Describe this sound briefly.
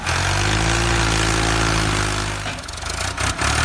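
A vehicle engine running and revving.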